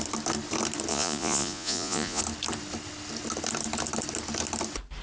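Computer keyboard typing: a fast, irregular run of faint key clicks that stops shortly before the end.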